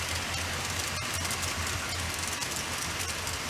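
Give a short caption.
TOMIX N-gauge C55 steam locomotive model and its passenger cars running on the layout's track: a steady fine rattle of wheels over the rails, with a low hum underneath.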